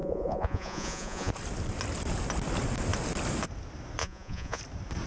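Strong wind buffeting the microphone over the rush of surf. In the second half come sharp knocks, a rock striking a wooden stake as it is pounded into the pebble beach.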